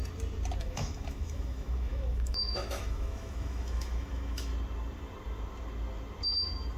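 Light clicks and taps from handling a smartphone and small repair tools, about four separate clicks, with three short high-pitched tones spread through and a steady low rumble underneath.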